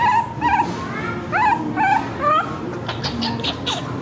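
Baby monkey squealing in a string of short, high-pitched whimpering squeaks, some gliding upward, as a hungry infant begs for its milk bottle. A quick run of clicks comes near the end.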